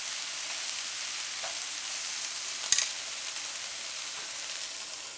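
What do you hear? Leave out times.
Thinly sliced onions sizzling in olive oil in a frying pan as they caramelize, stirred with a utensil.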